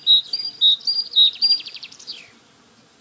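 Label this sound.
bird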